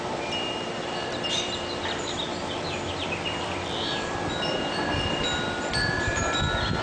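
Wind chimes ringing: several high, clear tones at different pitches sounding one after another and overlapping as they fade.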